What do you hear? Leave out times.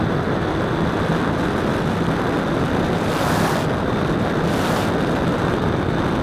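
Onboard sound of a radio-controlled model airplane in flight: its propeller and motor run steadily under a rushing wash of airflow, with a few short crackles.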